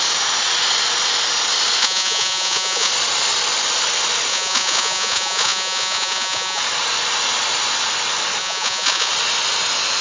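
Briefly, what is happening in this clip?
Electric drill spinning a sanding disc against the rusty steel of an axe head: a steady motor whine under the rasp of abrasive on metal.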